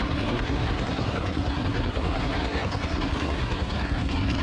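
Two-wheel walking tractor's single-cylinder engine running steadily under load while pulling a trailer, with a rapid, even chugging.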